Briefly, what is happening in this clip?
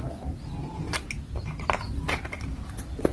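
Irregular light clicks and taps of small wooden puzzle pieces being handled and pressed together, with a few sharper clicks among them.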